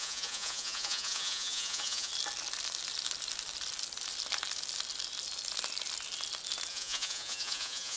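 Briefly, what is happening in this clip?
Wagyu ribeye steak and vegetables frying in hot oil in a cast iron pan, with a steady sizzle full of fine crackles and spits.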